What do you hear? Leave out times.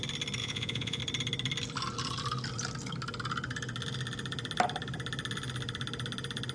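Magnetic stirrer running with a steady hum and whine.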